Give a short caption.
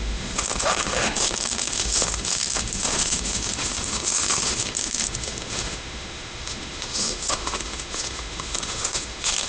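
Cardboard and plastic packaging of a Shopkins Season 3 pack crinkling and tearing as it is worked open by hand, with irregular rustles and clicks.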